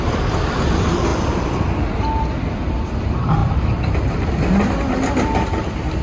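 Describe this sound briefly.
Road traffic.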